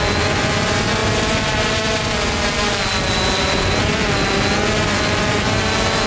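3DR Solo quadcopter's motors and propellers whirring steadily, a stack of tones that waver slightly up and down in pitch over a rushing hiss.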